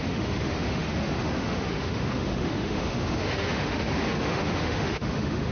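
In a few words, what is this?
river waves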